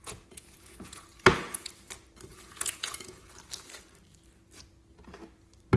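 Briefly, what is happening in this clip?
Hands squishing, stretching and kneading clear slime packed with foam beads and glitter, giving a running crackle of the beads and irregular sticky pops and clicks.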